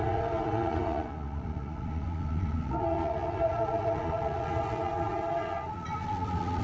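CSX diesel freight locomotive's multi-tone air horn blowing two blasts, a short one and then a longer one of about three seconds, as it approaches a grade crossing. Afterwards the engine rumble and rolling noise of the train grow as the locomotive draws level.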